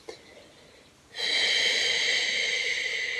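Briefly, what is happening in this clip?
A person taking slow, deep, audible breaths.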